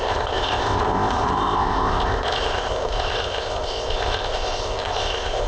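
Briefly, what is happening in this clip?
Road bike climbing slowly, heard through a handlebar-mounted camera: a steady low rumble of road vibration and wind on the microphone.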